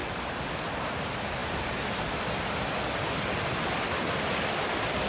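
Rushing mountain creek, white water tumbling over boulders, heard as a steady hiss of water that grows gradually louder.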